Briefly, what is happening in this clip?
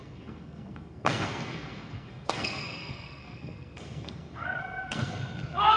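Badminton rally.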